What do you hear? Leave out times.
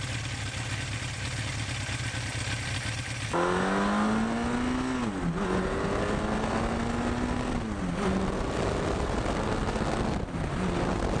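1982 Suzuki GS1100E's air-cooled inline-four engine under way.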